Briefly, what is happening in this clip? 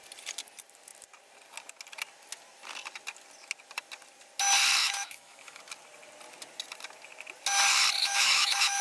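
Bench drill press running a large Forstner bit down onto a wooden slab in three bursts.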